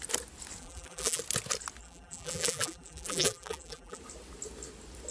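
Freshly caught fish flopping in a plastic bucket with a little water: an irregular run of wet slaps and splashes.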